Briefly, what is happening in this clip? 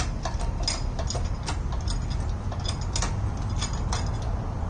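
Hand-pumped hydraulic engine hoist lifting a concrete-footed fence post: a steady run of light metallic clicks from the pump handle with each stroke.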